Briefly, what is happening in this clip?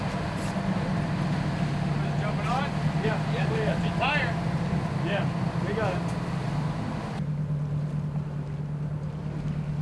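Indistinct voices of people talking over the steady drone of a boat engine.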